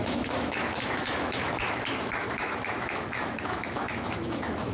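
Audience applauding, the clapping thinning out to a few scattered claps and stopping near the end.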